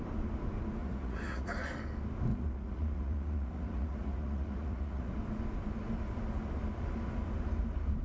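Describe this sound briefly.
Dodge Charger's engine and road noise heard inside the cabin, a heavy low rumble as the car slows from about 50 mph to walking pace.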